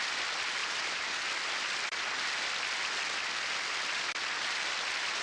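Studio audience applause, a dense and steady clapping with a brief break near the middle, as if edited.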